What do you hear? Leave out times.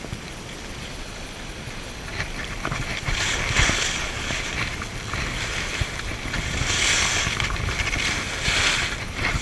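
Skis carving and scraping over packed snow through a run of turns.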